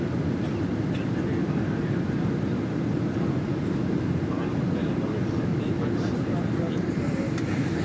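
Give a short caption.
Steady low rumble of a jet airliner's cabin, the engines and air system holding an even level throughout.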